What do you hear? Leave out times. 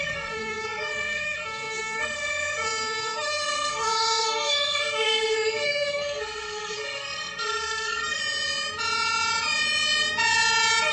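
German fire-service two-tone sirens (Martinshorn) sounding, stepping back and forth between two pitches.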